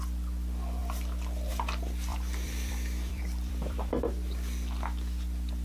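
Steady low electrical hum, with a few faint wet smacks and clicks, the clearest about four seconds in.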